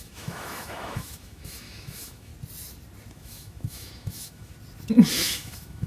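Bristle brush scratching through a Siamese cat's fur, a rustling stroke early on followed by faint ticks. A louder rustling burst with a brief low voice-like sound comes a little after five seconds in.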